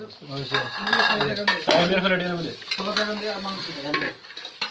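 Clinks and scrapes of a serving spoon against a steel pot and plates during a meal, with one sharp clink about two seconds in.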